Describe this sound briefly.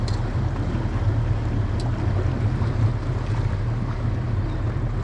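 Boat's outboard motor running steadily under way, a low drone with rushing water and wind noise over it.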